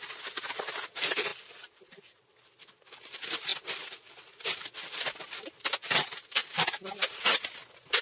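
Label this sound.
bubble wrap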